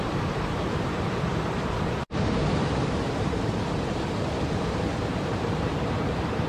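Waterfall water rushing steadily over rocks. About two seconds in, the sound cuts out for a split second and resumes.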